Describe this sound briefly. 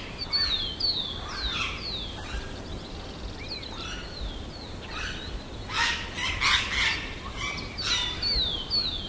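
Parrots calling: scattered harsh squawks and runs of quick, falling chirps.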